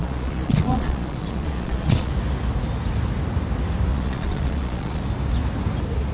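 Two sharp clacks about a second and a half apart, inline skates landing hard on concrete, over a steady low outdoor rumble.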